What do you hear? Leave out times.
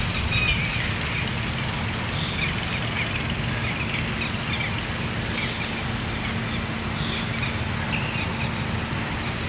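Outdoor ambience.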